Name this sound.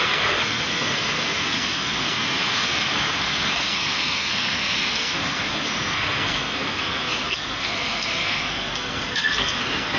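factory machinery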